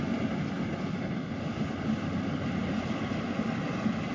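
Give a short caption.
Kubota rice combine harvester running steadily as it harvests.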